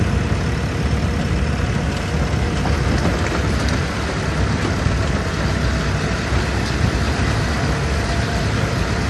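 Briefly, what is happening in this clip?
Steady engine drone and road noise of a vehicle driving along a dirt road, even throughout with no distinct events.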